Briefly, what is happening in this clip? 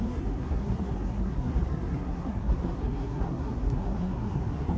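A car driving at a steady cruise: continuous engine hum and road noise, the engine note drifting slightly up and down.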